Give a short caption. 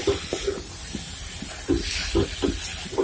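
Wooden spatula stirring and scraping a thick vegetable mixture around a kadai in short, repeated strokes, over a faint sizzle. The vegetables are being dry-sautéed with their spices.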